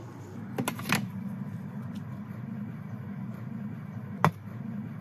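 Stainless steel steamer tiers and lid knocking: a couple of clinks about half a second in, then one sharp clink near the end as the glass lid is set on, over a steady low rumble.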